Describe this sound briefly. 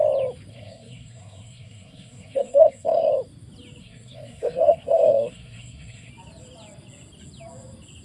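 Spotted dove cooing in two bouts of three phrases.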